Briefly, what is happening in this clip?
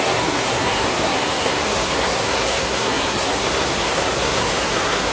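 Steady rush of turbulent, foaming water.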